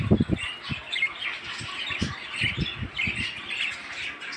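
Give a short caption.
A flock of budgerigars chirping and chattering continuously in cages.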